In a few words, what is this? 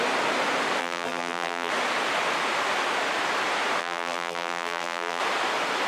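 river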